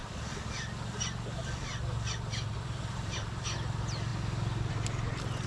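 A steady low motor drone that swells a little through the middle, with short bird chirps over it.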